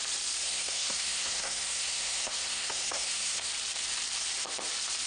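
Bone-in chicken pieces sizzling in hot oil over high heat in a cast-iron pot, a steady hiss. A few short knocks and taps sound as onion wedges are dropped in among the chicken.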